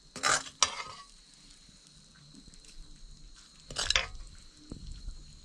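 A metal utensil scraping in a cooking pot: three short scrapes, about half a second in, just under a second in, and about four seconds in, over a faint low rumble.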